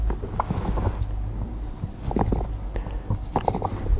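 Light scratching and clicking of a micro screwdriver's tip picking old polish out of the broguing holes in a leather shoe's toe cap, coming in several short clusters of clicks.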